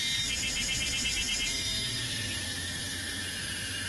Lane 水上, Puli Township - Cicadas sound
Hot weather, Cicadas sound
Zoom H2n MS+XY